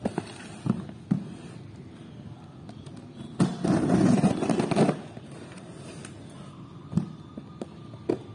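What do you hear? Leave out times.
Hands handling a taped, plastic-wrapped cardboard parcel: scattered taps, scrapes and rubs against the box.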